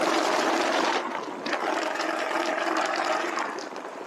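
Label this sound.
motorcycle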